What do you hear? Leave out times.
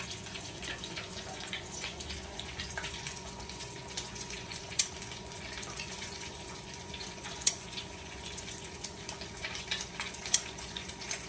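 Eggs frying in a pan of hot oil: a steady crackling sizzle, with a few sharper pops or clicks now and then.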